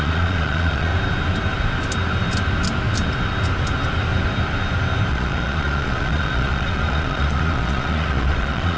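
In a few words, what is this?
jet engine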